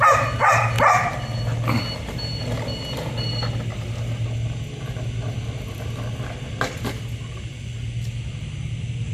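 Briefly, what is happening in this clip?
Giant Schnauzer puppy barking in scattered groups.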